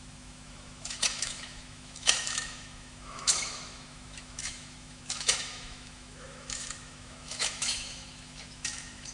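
Sharp metallic clinks with a short bright ring after each, about nine of them a second or two apart at an uneven pace, over a faint steady hum.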